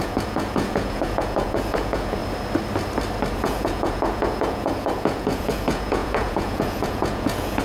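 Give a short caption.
A metal fork pricking (docking) rolled-out pizza dough.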